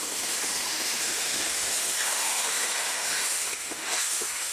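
Water poured into a hot kadhai of frying masala, parwal and fish hisses and sizzles steadily. Near the end a metal spatula clicks and scrapes against the pan as the gravy is stirred.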